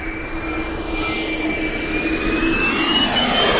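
Twin Schubeler 120 mm electric ducted fans of a large RC Airbus A350 model running in flight. A high fan whine with a jet-like rush grows louder and climbs in pitch over the last second or so as the plane comes close.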